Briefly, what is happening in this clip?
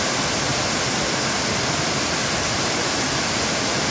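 Waterfall rushing steadily, its water cascading down a rock face into a pool.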